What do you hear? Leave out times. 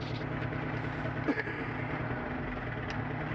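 Old dump truck's diesel engine running steadily while driving, heard from inside the cab, with a few sharp knocks.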